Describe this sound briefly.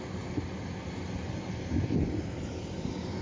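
Kubota DC105X rice combine harvester running in the field while cutting rice: a steady diesel engine drone with the machinery's hum.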